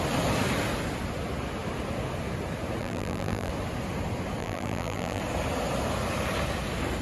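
Small sea waves breaking and washing up a sandy beach: a steady rush of surf that swells louder about half a second in and again near the end.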